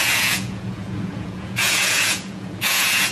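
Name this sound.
spray can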